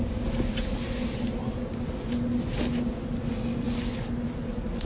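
A steady low ambient hum with a constant droning tone and a low rumble underneath, broken by a few faint soft clicks.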